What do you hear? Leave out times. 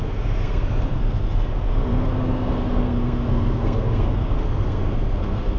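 Peterbilt dump truck's diesel engine running in the cab while driving slowly, loaded with gravel: a steady low rumble.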